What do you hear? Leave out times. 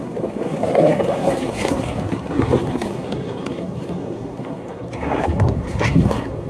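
A small jon boat being pushed off a muddy bank with a tree branch.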